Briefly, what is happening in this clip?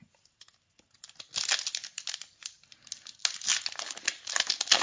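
A Yu-Gi-Oh booster pack wrapper being torn open and crinkled by hand.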